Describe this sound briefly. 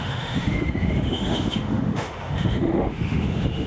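Electric R/C monster trucks' motors and gears whining, the pitch rising and falling again and again as they speed up and slow down.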